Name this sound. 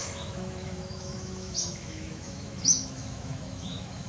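bird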